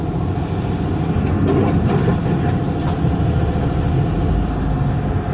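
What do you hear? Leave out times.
Diesel excavator running with a steady low rumble as it demolishes a building.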